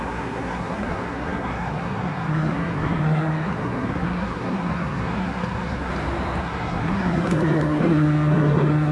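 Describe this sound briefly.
Junkers Ju 52 trimotor flying overhead.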